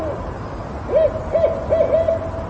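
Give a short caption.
An owl hooting in two phrases, each a quick run of short hoots that ends in a longer hoot falling away in pitch.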